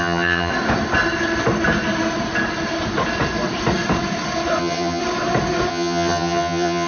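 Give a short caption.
Amtrak Northeast Regional coaches rolling past behind an electric locomotive, wheels clicking irregularly over the rail joints.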